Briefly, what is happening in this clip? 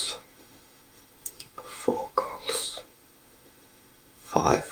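A man whispering softly in short phrases separated by quiet gaps, counting goals one by one.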